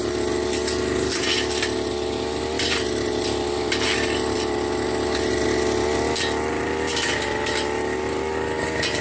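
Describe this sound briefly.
Firman FGB389 backpack brush cutter's engine running at high speed, its pitch dipping slightly now and then as the blade bites. Sharp clicks and clinks come over it as the spinning blade strikes woody stems and saplings.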